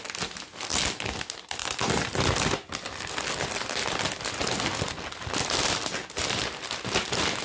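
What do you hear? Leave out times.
Clear plastic saree packets crinkling as they are handled and shifted, in irregular rustling bursts with short pauses.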